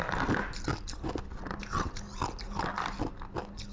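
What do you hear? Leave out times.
Clear ice cubes being bitten and chewed: a dense, irregular run of sharp crunches and cracks as the cubes break between the teeth.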